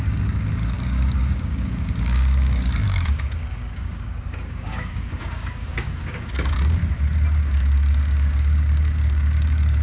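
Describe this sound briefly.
An antique Farmall tractor's engine running steadily at low speed.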